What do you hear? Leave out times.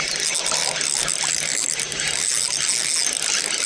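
Shimano spinning reel ratcheting and clicking steadily while a hooked brown trout is played: the drag and gears working under the pull of a strong fish.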